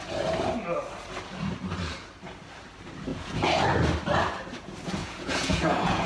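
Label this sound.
dog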